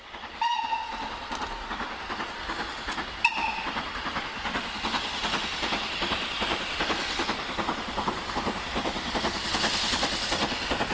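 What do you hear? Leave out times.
Steam-hauled train passing close by, wheels clattering rhythmically over the rail joints.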